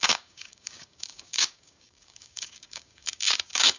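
Pink foam packing wrap being pulled open by hand: a series of short rustling, tearing scrapes, loudest near the start and near the end.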